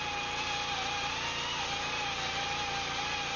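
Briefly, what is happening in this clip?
Die grinder with a small Scotch-Brite disc touching up a cast V-belt pulley.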